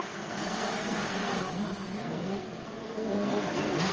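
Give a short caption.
125cc two-stroke motocross bike engine revving hard, its pitch climbing and dropping with the throttle and gear changes.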